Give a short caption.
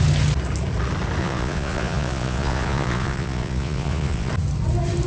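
Water sprayed over potted balcony plants, the drops falling on leaves with a steady rain-like hiss.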